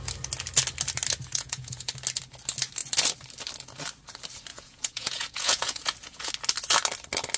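Foil trading-card booster-pack wrapper being torn open and handled, crinkling in quick irregular crackles that come in two busy spells.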